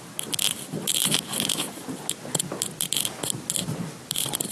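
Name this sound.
dog tags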